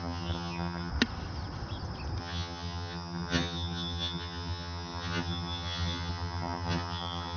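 A few sharp metallic clicks as a magnet-fishing magnet and a recovered bolt are handled at a bucket; the clearest come about one and three and a half seconds in. Under them runs a steady low wind noise, with faint bird chirps.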